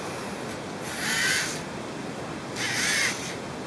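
Two harsh bird calls, each about half a second long and about two seconds apart, with a wavering pitch, over a steady background hiss.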